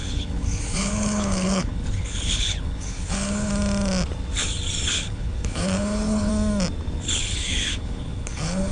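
A cat breathing noisily, like snoring: four low, snore-like tones, each followed by a short hiss, about every two and a half seconds.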